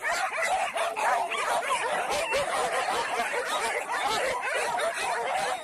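A pack of hunting dogs for wild boar hunting yelping, whining and barking over one another without a pause, many voices at once.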